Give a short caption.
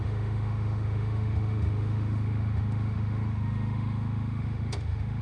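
Small petrol engine of a Yamabiko tracked forest work carrier running steadily under the load of logs it is hauling.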